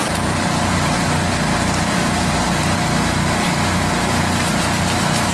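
Steady low engine rumble, with a few faint clicks over it.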